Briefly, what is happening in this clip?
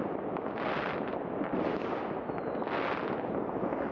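Citywide New Year's Eve fireworks heard from afar: a continuous din of overlapping bangs, rocket bursts and firecracker crackle, with a few short whistling rockets rising through it.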